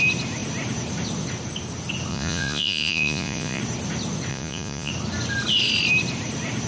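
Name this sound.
bird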